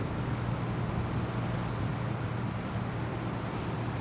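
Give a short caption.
Motor boat's engine running steadily under way, a low even hum, over a constant rush of water along the hull and some wind.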